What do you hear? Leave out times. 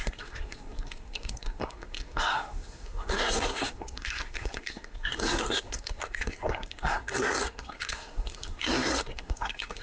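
Close-miked chewing and sucking of beef bone marrow, the mouth pressed to the cut end of the bone, in irregular wet bursts with many small clicks.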